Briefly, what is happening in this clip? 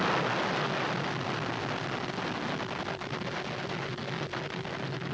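Burya cruise missile's first-stage rocket boosters firing at launch. The sound starts suddenly and loudly with a harsh hiss.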